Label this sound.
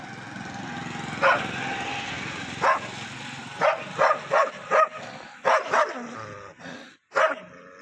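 dog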